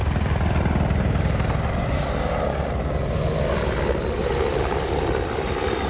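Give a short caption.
Large military helicopter flying low overhead: steady, loud, fast rotor beat with a faint turbine whine.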